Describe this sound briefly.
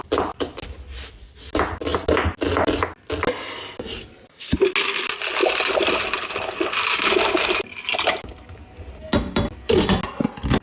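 A run of kitchen handling sounds.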